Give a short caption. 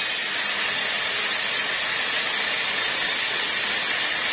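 Vertical band sawmill running and sawing through a teak cant: a steady mechanical hiss of blade and motor, with a strong high tone in the noise.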